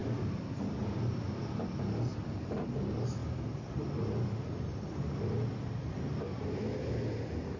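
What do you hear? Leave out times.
Heavy semi-truck diesel engines running and revving, loud and continuous.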